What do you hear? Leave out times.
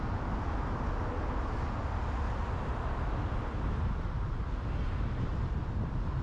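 A car driving on the road: steady tyre and engine noise with a strong low rumble, unchanging throughout.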